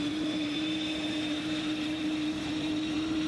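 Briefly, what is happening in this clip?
The Airbus A400M Atlas's four Europrop TP400 turboprop engines are running on the ground, their eight-bladed propellers turning. They make a steady, loud whine and drone with several tones.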